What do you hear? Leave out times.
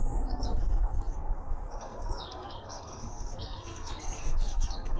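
Several wild birds chirping and calling, many short high calls overlapping throughout, over a low rumble.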